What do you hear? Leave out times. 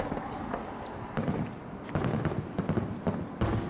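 Aerial fireworks display.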